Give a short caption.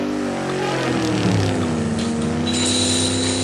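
Racing-car engine sound, revving with its pitch rising and falling.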